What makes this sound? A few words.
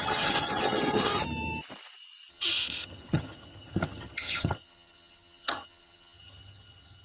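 rooster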